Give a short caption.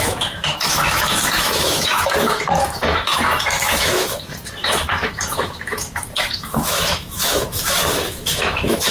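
Close-up mouth sounds of slurping and sucking on orange frozen juice ice, in short separate slurps.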